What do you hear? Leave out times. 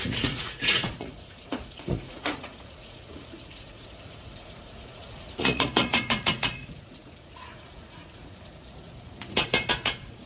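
Smooth river stones tossed and stirred in a wok, clattering against the metal and the ladle while the oil sizzles.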